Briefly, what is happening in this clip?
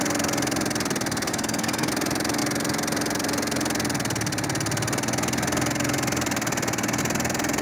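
Engine of a small wooden river boat running steadily while the boat is under way: a constant drone that holds the same level throughout.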